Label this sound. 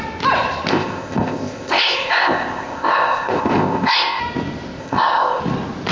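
marching footsteps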